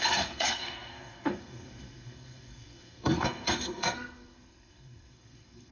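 Cooking utensils clinking and knocking against a frying pan of shrimp fried rice while the last of the sizzle dies away. There are a few sharp clinks at the start, one more a second later, then a quick run of four sharp knocks about three seconds in, after which it goes quiet.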